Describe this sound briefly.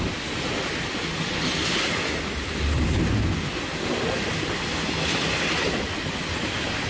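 Double-stack intermodal container cars rolling past in a concrete trench.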